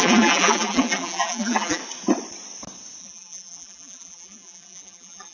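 A car crashing into a parked SUV: a loud crunch of metal and plastic at the start, then scraping and a few separate knocks as the cars settle, dying away after about three seconds. Heard through a doorbell camera's microphone, which leaves a steady hiss.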